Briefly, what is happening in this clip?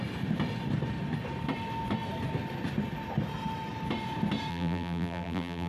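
Passenger train coaches rolling past: a steady rumble of steel wheels on rail with a quick clickety-clack over the rail joints.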